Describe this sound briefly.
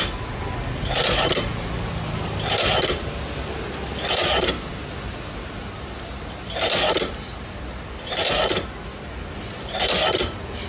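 Shoe-repair sewing machine stitching through a sneaker's rubber sole.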